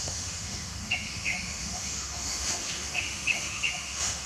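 Outdoor ambience: a bird calling in short, repeated chirps, in pairs and threes, over a steady high hiss and a low rumble.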